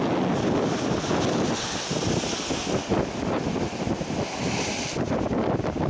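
Strong storm wind buffeting the microphone over the steady wash of heavy surf and surge water. The bright hiss thins out about five seconds in.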